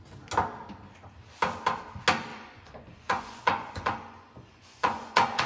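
Adjustable wrench knocking and clicking against a gas cooktop's inlet fitting as the old LPG inlet elbow is worked loose: a run of sharp, irregular knocks.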